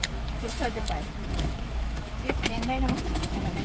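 Soft chewing and small wet mouth clicks of a person eating ripe marang fruit, over a steady low hum, with a faint voice briefly near one second and again about three seconds in.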